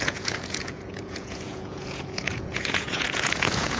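Plastic courier mailer bag crinkling as it is handled and opened, in irregular crackles that grow denser in the second half.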